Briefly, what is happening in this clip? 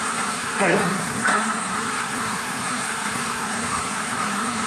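Commercial reverse-osmosis plant running: the steady hum of its high-pressure pump motor, with a few sharp knocks now and then.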